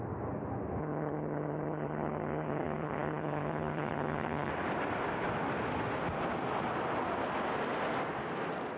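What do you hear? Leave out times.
Steady roar of aircraft engines heard in the air, with no speech.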